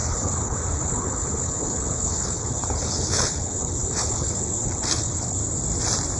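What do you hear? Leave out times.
Steady high-pitched chorus of insects, crickets or cicadas, in woodland.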